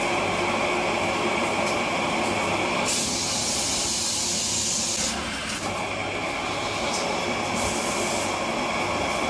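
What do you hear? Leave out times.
Automatic tissue-roll packing machine running: a steady mechanical clatter with a low repeating pulse.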